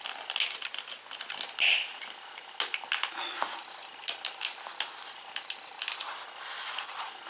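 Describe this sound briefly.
Plastic case halves of a Sansa Clip+ MP3 player being pressed together by hand.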